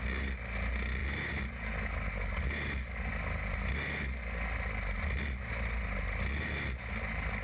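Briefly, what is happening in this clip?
Champ kart's small engine running hard at racing speed, heard from on board the kart.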